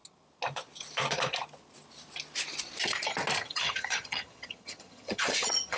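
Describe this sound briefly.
Metallic clinks, clatters and scrapes of an antique cast-iron treadle lathe's parts and a wrench being handled during reassembly, coming in short bursts with quiet gaps between.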